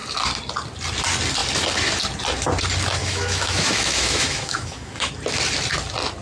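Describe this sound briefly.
A person eating close to the microphone, chewing mouthfuls of noodles and biting into fried chicken lollipops, with frequent sharp mouth clicks.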